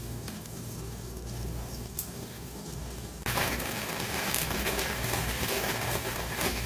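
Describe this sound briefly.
Tomato sauce with eggs simmering in a pan: faint bubbling and scattered small pops over a steady low hum.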